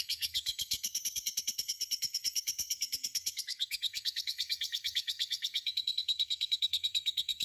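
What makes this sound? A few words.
lovebird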